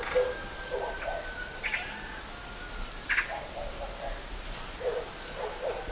Опеченский Посад, Боровичский район, Новгородская область, Россия - Opechensky Posad July 29 2013 daytime
Summertime recording in a small Russian town called Opechensky Posad with distant dogs and cocks.
Russia